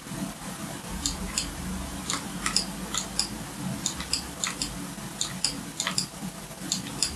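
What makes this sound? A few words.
computer mouse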